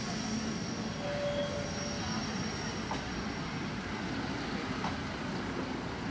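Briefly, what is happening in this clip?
SŽDC MUV 75 track maintenance railcar rolling slowly past at close range, its diesel engine running steadily.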